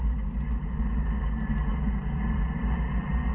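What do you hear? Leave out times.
Porsche flat-six engine heard from inside the cabin at speed on a track, revs climbing and falling with acceleration and gear changes, over steady wind and tyre noise.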